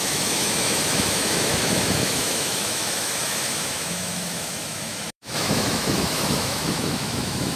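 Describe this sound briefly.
Waves breaking and washing up on a sandy beach, a steady rush of surf.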